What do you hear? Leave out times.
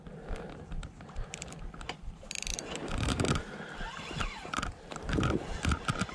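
Spinning reel being cranked while a hooked fish is played.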